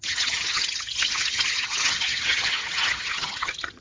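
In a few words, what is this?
pouring water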